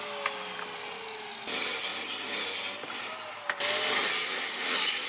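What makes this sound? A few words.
power saw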